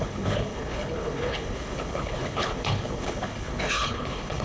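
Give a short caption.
Hands handling thread on a foam packaging insert: light scattered taps and rustles.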